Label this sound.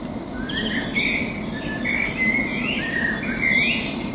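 bird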